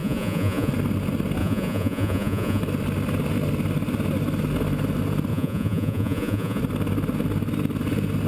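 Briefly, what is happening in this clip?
Medical rescue helicopter running on the ground with its rotor turning: a steady, unchanging drone of rotor and turbine.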